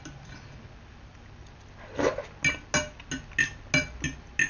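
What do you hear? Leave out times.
A metal fork clinking and scraping against a ceramic plate during eating, in scattered clusters of short, sharp clicks, with faint chewing between them.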